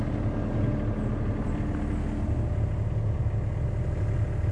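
ASV compact track loader's diesel engine running steadily with a low rumble.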